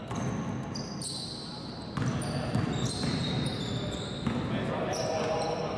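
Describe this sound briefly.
A basketball being dribbled on a sports-hall court, the bounces echoing in the large hall, with short high squeaks from players' shoes on the floor and voices calling during live play.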